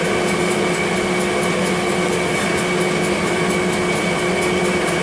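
Steady mechanical room hum and hiss with a constant high whine, like a fan or appliance running, unchanging throughout.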